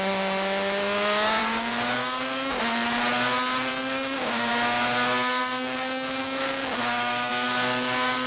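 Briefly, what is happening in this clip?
Star Mazda race car's Mazda rotary engine heard on board, its revs rising and falling through the corners.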